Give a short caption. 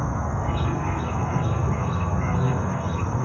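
Night crickets: a steady, high, pulsing trill.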